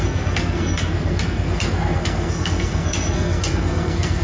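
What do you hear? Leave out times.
A steady low mechanical hum.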